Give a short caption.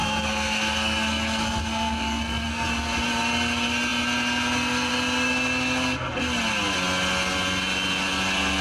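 Mazda RX-7 Spec RX7 race car's rotary engine running under power, its note climbing slowly.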